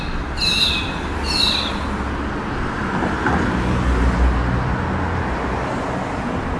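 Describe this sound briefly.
Steady city street traffic with a low engine rumble throughout.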